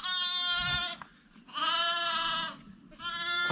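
A young lamb or kid-sized farm animal bleating three times: two loud, high calls of about a second each and a shorter third one. A single sharp knock lands near the end of the last bleat.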